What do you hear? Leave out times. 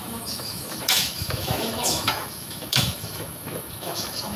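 Pliers clicking and tapping against rusted steel on a tractor's steering linkage.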